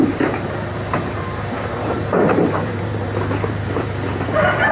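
Scattered light knocks and handling sounds over a low steady hum; near the end a rooster starts to crow.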